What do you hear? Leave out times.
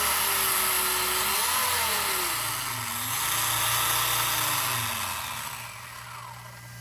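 Brushless motor and drivetrain of a Tekno EB410 1/10 electric buggy on 6S (two 3S packs) revved with the wheels in the air.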